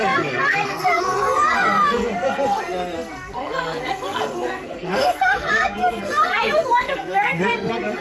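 Children's voices shouting and calling over one another, many high voices overlapping without a break.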